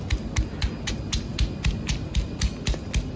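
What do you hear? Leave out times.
Stone pestle pounding fresh herbs, chillies and salt into a paste in a stone mortar.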